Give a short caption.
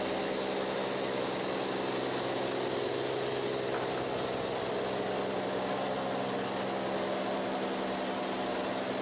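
A sand barge's diesel engine running steadily as the loaded barge passes close by, its pitch shifting slightly now and then, over a hiss of water churning between the hull and the wall.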